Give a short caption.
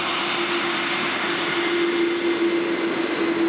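Airliner jet engines whining, their high turbine tones slowly falling in pitch.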